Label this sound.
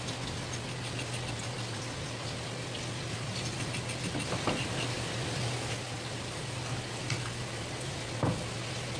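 fish scaling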